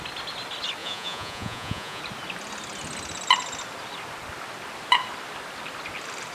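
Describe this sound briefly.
Songbirds calling outdoors.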